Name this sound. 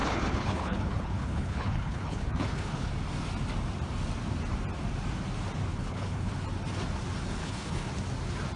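ship collision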